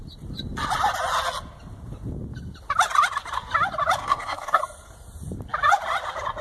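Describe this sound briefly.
Domestic turkey tom gobbling again and again.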